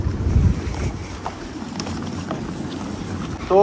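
Wind buffeting the microphone as a low rumble, strongest in the first second, with a few faint footsteps on a wooden boardwalk.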